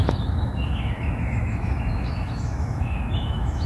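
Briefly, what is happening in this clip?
Small birds chirping faintly in short calls over a steady low rumble of outdoor background noise.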